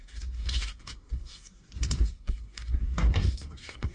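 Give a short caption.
Hands-on repair work.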